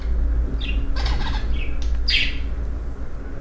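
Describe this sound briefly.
Lutino budgerigar chattering.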